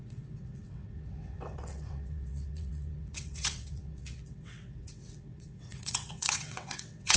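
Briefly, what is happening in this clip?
Garlic cloves being trimmed with a kitchen knife and peeled by hand.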